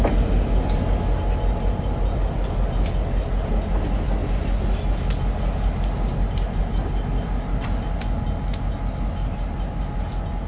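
N scale model train running on the layout: a steady rumble with scattered light clicks, slowly fading.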